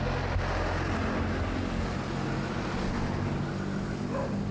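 A car driving along a road: steady engine and road noise, with one short knock about half a second in.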